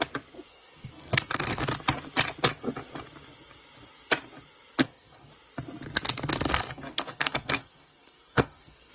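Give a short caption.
A tarot deck being shuffled by hand.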